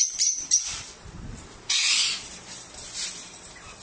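Small caged parrots chirping in a quick run of short, high calls, about five a second, that stop about a second in. A low thump follows, then a brief harsh burst of noise about two seconds in.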